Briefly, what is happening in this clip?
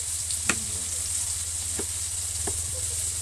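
Food frying in oil in a wok, a steady sizzle, with several sharp clicks and knocks scattered through.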